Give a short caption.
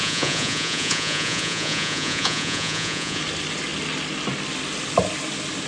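Chicken and chopped vegetables sizzling in a stainless steel frying pan while being stirred with a wooden spoon, with a few sharp knocks against the pan.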